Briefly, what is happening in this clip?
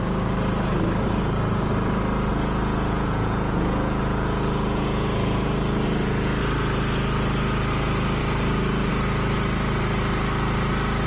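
Power buggy's Honda small engine running steadily while the buggy is driven.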